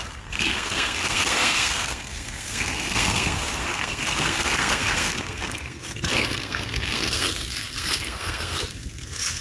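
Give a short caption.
A plastic sack rustling and crinkling as fertilizer granules are tossed out by hand onto the ground, in irregular rustles and patters.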